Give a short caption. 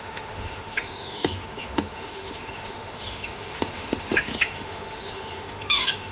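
Garden birds chirping and calling in short scattered notes, with a few sharp clicks, over a faint steady hum.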